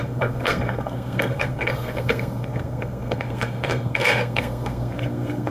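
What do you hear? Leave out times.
Irregular small clicks and taps of hands handling vape hardware on a table: a box mod and the Wotofo Serpent Mini rebuildable tank's build deck being fitted together.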